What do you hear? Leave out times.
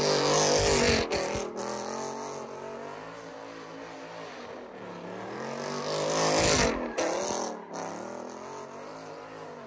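A Ford Mustang doing donuts, its engine held at high revs with the rear tires spinning and squealing.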